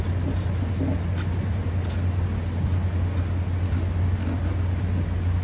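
A steady low hum, with a few faint light clicks.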